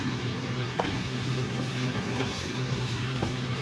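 Onion and garlic sizzling in hot oil in a frying pan, stirred with a wooden spatula that taps the pan a few times, over a steady low hum.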